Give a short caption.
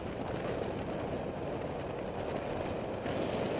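A motorcycle being ridden, with its engine and wind rushing over the microphone.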